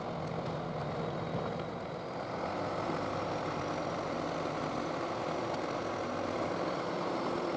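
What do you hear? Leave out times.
John Deere 450-C crawler bulldozer's diesel engine running steadily while the dozer pushes a pile of dirt and rock with its blade.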